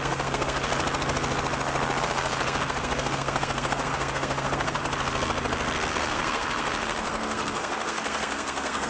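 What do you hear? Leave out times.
Robinson R44 Clipper II helicopter running close by: a fast, steady chop of the rotor blades over the drone of its six-cylinder piston engine.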